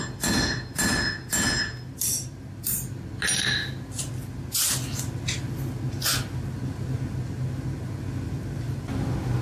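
Hand hammer striking hot iron on an anvil to cut the bar off: a run of sharp, ringing metal-on-metal blows, about two a second, then slower, with the last blow about six seconds in.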